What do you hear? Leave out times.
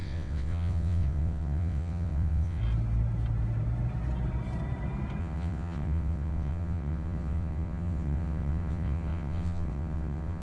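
Car engine and road noise heard from inside the cabin while driving slowly: a steady low rumble with an engine hum that shifts in pitch now and then.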